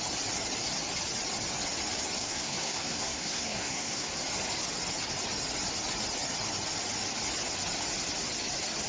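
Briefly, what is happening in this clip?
Waterfall, a steady rush of falling water cascading over rock steps, with a strong hiss in the highs.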